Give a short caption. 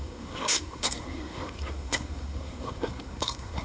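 Close-miked eating of instant cup noodles: chewing and slurping.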